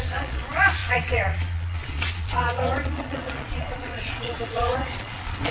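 Indistinct voices of people talking in several short stretches, over a steady low hum.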